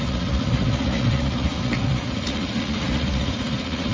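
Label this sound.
engine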